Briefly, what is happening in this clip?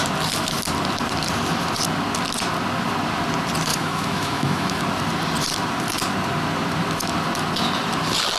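Foil trading-card booster packs being handled: faint, scattered crinkling of the foil wrappers and light taps as the packs are shuffled and set down on a mat.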